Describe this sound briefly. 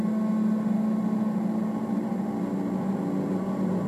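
Ambient drone soundtrack.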